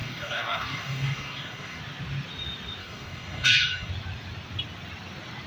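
Steady low rumble of road traffic, motorcycles and cars passing on a busy road, with one short, sharp hiss about three and a half seconds in.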